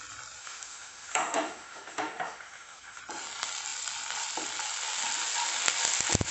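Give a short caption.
Chopped onions and ginger-garlic paste sizzling in hot oil in a kadai.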